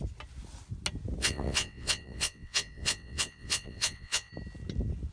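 Hammer tapping a steel cross pin into the climbing mechanism of a Hi-Lift farm jack: about eleven light, ringing metal-on-metal strikes, roughly three a second, starting about a second in and stopping about a second before the end.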